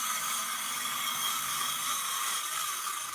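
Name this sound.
circular saw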